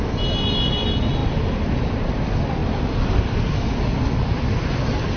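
Busy city street traffic noise, steady throughout, with a brief high-pitched squeal about half a second in.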